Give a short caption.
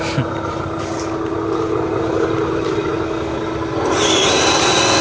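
Electric drive motor and gearbox of a radio-controlled dump truck whining steadily as the loaded truck churns through deep mud.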